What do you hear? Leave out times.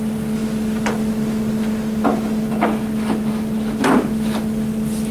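Laminated particleboard hutch panels knocking and bumping as two assembled sections of the hutch are set in place against each other: about five short knocks.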